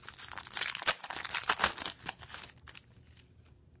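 Foil wrapper of a 1999 Donruss football card pack being torn open and crinkled by hand, a dense rustle that stops about three seconds in, followed by faint clicks of the cards being handled.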